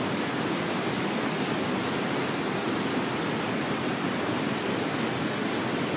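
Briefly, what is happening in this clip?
Waterfall: a steady, even rush of falling water, deepest in its low-middle range, with no change in level.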